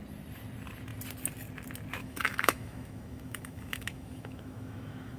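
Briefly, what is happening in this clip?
Small flame stove burning as a lantern, giving a scatter of small sharp crackles and clicks over a low steady hum.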